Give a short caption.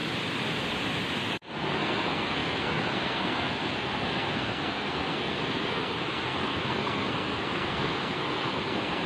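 Steady rushing of a large waterfall heard close up, a dense even wash of falling water.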